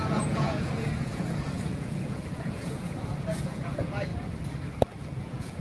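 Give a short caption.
Background voices of people talking over a steady low rumble of street traffic.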